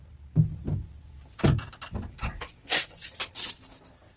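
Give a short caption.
PVC drain fittings and a can of pipe cement being handled and set down on plywood and joists: a string of knocks and clicks.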